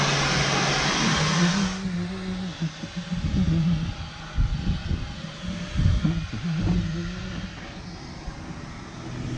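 Angle grinder with a wire brush scouring rust off steel, running with a loud, even hiss that cuts off about one and a half seconds in. After that only quieter, scattered low sounds remain.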